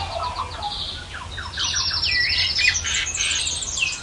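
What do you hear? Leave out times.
A chorus of wild birds singing: many quick high chirps and trills overlapping throughout.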